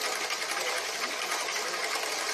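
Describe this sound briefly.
Homebuilt Searl SEG machine replica running: three magnetic rollers roll around the ring, driven by reed-switched pulse coils, with a steady rapid mechanical whirring clatter. It is surging and grows gradually quieter.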